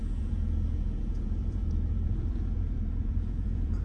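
Semi-truck's diesel engine running, a steady low rumble heard inside the cab.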